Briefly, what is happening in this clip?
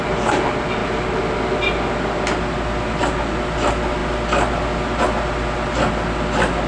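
Scissors snipping through cloth on a cutting table, a short click at each close of the blades at an irregular pace. Under it runs a steady mechanical hum with several fixed tones.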